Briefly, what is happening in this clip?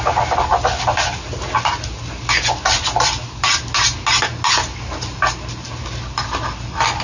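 Spam frying in a metal canteen cup, its pork fat crackling and popping in sharp, irregular snaps.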